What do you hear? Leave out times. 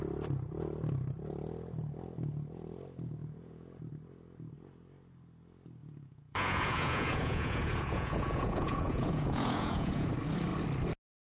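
Honda TRX450R quad's single-cylinder four-stroke engine running through a wheelie, fading as the quad rides away.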